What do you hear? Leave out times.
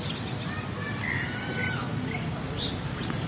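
Many short chirps and brief gliding whistles from several small birds calling on and off, over a steady low background rumble.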